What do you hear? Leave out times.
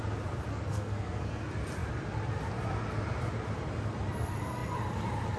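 Steady background noise with a low hum running through it and faint voices in it.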